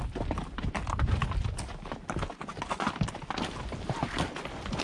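Horses walking over rocky ground, hooves striking stone in an irregular clip-clop of sharp knocks.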